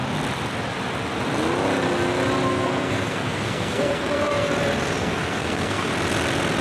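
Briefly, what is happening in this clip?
Engines of several cars and pickup trucks racing together on a short oval, each towing a boat. They run steadily in a dense mix.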